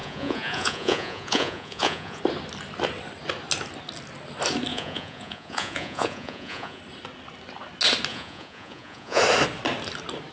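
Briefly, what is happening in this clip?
Close-miked chewing of a mouthful of rice and chicken curry.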